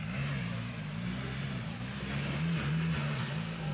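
Off-road vehicle's engine revving up and down over and over, its low pitch rising and falling about twice a second, louder about three seconds in.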